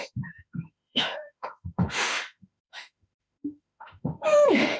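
A woman's short, sharp exhalations and puffs of breath as she does jumping skater-to-jack cardio, with a few dull thumps of her feet landing and a voiced grunt just before the end.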